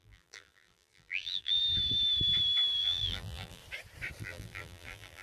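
One long high whistle that slides up briefly, then holds a steady pitch for about two seconds and stops: a recall whistle calling dogs in.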